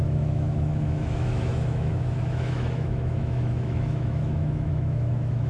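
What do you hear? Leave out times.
Engine of an open-sided tour bus running at a steady pace, heard from on board as a constant drone.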